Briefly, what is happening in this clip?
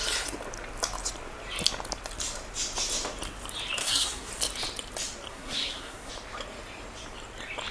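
A person chewing and eating rice and curry close to the microphone, with irregular wet smacks and mouth clicks.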